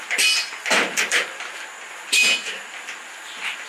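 Sharp metallic clinks and knocks, several in quick succession in the first second and a half, then a louder ringing clink about two and a half seconds in.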